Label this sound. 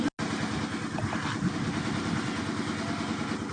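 engine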